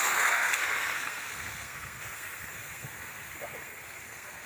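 Small waves washing onto a shallow sandy, rocky shore: a wash of surf that is loudest in the first second or so, then eases off.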